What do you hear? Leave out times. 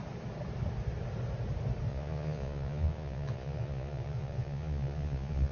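Low rumble of a pair of Class 37 diesel locomotives' English Electric V12 engines working hard, heard from a distance, growing a little louder.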